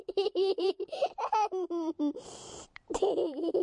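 A young child laughing in rapid, high-pitched bursts, with a breath drawn in about halfway through and a second run of laughter near the end.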